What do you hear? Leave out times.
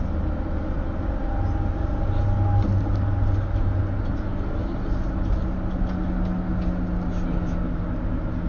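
Mercedes-Benz Sprinter City 45 minibus heard from inside while driving: a steady rumble of the diesel engine and road noise, its pitch drifting gently up and down with speed.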